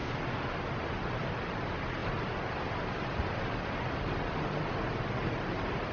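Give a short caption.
Stirling Falls, a tall waterfall, crashing into the fjord: a steady rushing noise of falling water and spray.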